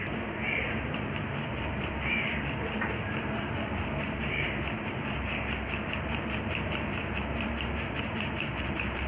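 A hand tapping and shaking a plastic sieve to sift flour, cocoa powder and sugar into a steel bowl, with a run of quick, even taps, about three or four a second, in the second half.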